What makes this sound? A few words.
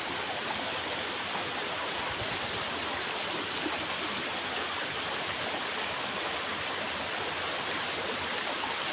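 stream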